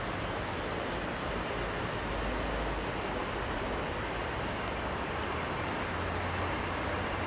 Metropolitan Park Station - In the station platform
In the station platform, Sony ECM-MS907, Sony Hi-MD MZ-RH1
高雄市 (Kaohsiung City), 中華民國, 29 March 2012